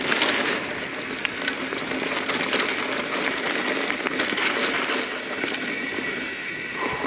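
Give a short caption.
Mountain bike riding along a dirt singletrack: a continuous rushing noise of the tyres and the ride, with frequent small rattles and knocks from the bike over the rough ground.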